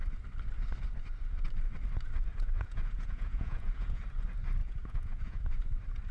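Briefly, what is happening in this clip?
Mountain bike rattling over a bumpy dirt trail, with irregular sharp knocks and clatter from the frame and components and tyre noise on loose dirt. Heavy wind rumble on the microphone runs underneath.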